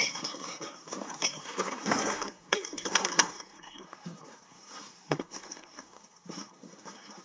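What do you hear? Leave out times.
Irregular clattering, knocks and rattles of scrap being handled and taken apart, in uneven bursts with short pauses between.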